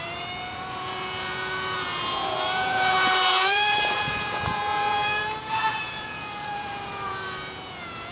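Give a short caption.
Whine of a micro RC delta wing's 8mm motor spinning a small direct-drive prop in flight: a high tone with many overtones whose pitch rises and falls, swelling louder several times as the plane comes close.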